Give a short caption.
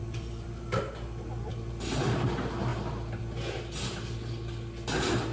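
Café counter work: a steady hum of equipment under scattered clinks and knocks of cups and tools.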